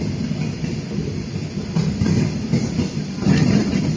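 Low, uneven rumble inside an airliner cabin as the plane taxis, with irregular bumps from the wheels rolling over the pavement, a little louder near the end.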